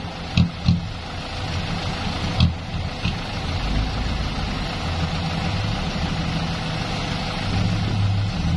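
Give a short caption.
Loaded dump truck's diesel engine running as the truck manoeuvres and reverses.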